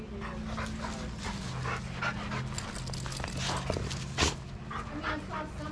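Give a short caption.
Dogs play-wrestling at close range.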